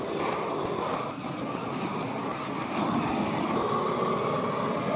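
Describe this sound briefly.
Hand-held propane torch, fed by hose from a propane tank, burning steadily as its flame chars wooden posts and beams.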